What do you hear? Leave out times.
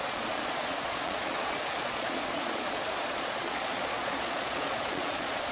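Stone water fountain: water falling and splashing in a steady, even rush.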